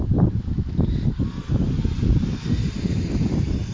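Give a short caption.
Road traffic: car engines running low and steady, with a low rumble of wind on the microphone.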